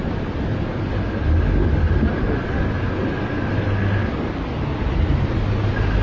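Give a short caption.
Muddy floodwater and mudflow rushing down a street and spilling over a storm-drain channel: a steady, loud rushing with a low rumble.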